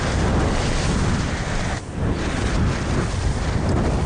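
Loud rushing noise of skis sliding through deep powder snow and wind, swelling with each turn about once a second and dipping briefly near the middle.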